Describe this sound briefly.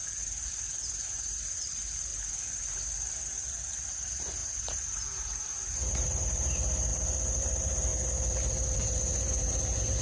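Insects droning steadily at a high pitch.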